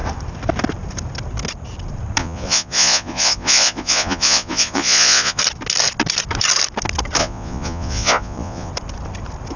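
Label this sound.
hand tools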